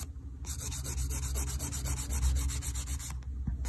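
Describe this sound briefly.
Hand nail file scraping quickly back and forth across a fingernail, abrading off a coat of brush-on hard gel.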